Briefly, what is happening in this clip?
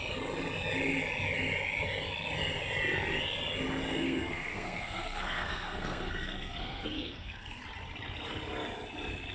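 Handheld electric rotary polisher running with its buffing pad pressed against a car's painted body panel during a cut-and-polish. Its steady whirring motor rises and falls in loudness as the pad is pressed and moved.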